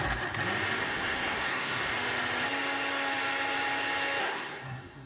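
Electric countertop blender switched on, its motor spinning up and running steadily while blending peach pulp and milk into a milkshake, stepping up once in pitch near the middle. It is switched off near the end and winds down with a falling pitch.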